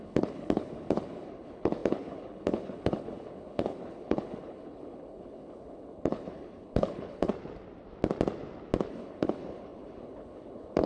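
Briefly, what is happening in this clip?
Aerial fireworks shells bursting.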